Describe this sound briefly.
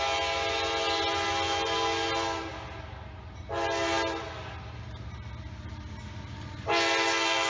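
CSX diesel freight locomotive sounding its air horn for a grade crossing.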